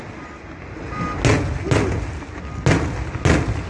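Aerial fireworks shells bursting: four sharp booms in the second half, spaced about half a second to a second apart.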